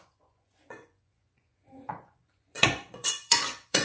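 Spoon and small ceramic bowl tapping faintly as green olives are tipped into a saucepan. In the second half come about four sharp clanks of a spoon against the metal saucepan as the pasta is stirred; these are the loudest sounds.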